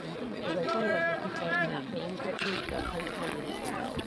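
Baseball bat hitting a pitched ball once, a sharp crack about two and a half seconds in, putting the ball in play as a ground ball. Voices of spectators and players calling out run under it.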